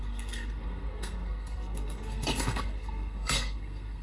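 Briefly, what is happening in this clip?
Eggs being cracked: a series of sharp taps and clinks of shell against kitchenware.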